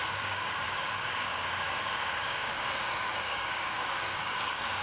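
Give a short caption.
Electric heat gun (hot air gun) running steadily, its fan blowing hot air onto black plastic bumper trim: a loud, even rush of air with a faint whine.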